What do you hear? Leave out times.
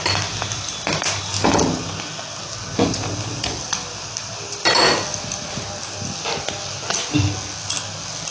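Metal spoon scraping and clicking against a hot flat pan as sauce is spread over an egg-coated roti, in short irregular strokes with a few louder scrapes, over a faint sizzle.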